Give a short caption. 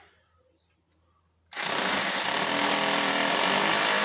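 Handheld electric angle grinder cutting into ceramic floor tile: after two short bursts of noise, it runs loud and continuous with a high whine, its motor pitch sagging and recovering as the blade is pressed into the tile.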